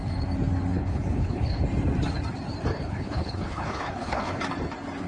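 Large Caterpillar hydraulic excavator working: its diesel engine runs with a steady low hum. Around three and a half seconds in there is a rattling clatter as the bucket tips dirt and rocks into a dump truck bed.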